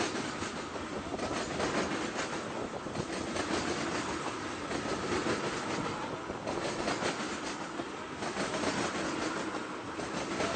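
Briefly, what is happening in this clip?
Freight train of tank cars rolling past close by, its wheels clacking in a repeated rhythm over the rail joints over a steady rumble.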